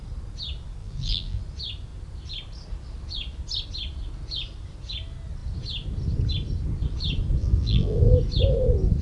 Chapel Fields, Helperthorpe, Malton, UK - approaching thunderstorm ...
approaching thunderstorm ... mics through pre-amp in a SASS ... traffic noise etc ... bird calls ... collared dove ... house sparrow ... tree sparrow ... wood pigeon ... house martin ... starling ...
27 July, 19:30